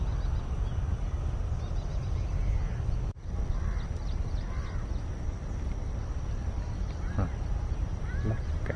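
Open-field ambience: wind rumbling on the microphone, a steady high thin tone, and a few short bird chirps, most of them near the end. The sound drops out briefly at a cut about a third of the way in.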